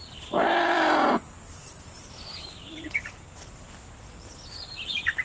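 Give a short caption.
Chickens calling: a few loud, drawn-out squawks.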